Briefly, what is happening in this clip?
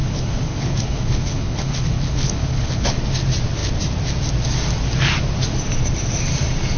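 A hand-held massage scraping tool rubbing over oiled skin and hair on the head and neck, in many short, scratchy strokes, sometimes quick and close together. A low steady hum runs underneath.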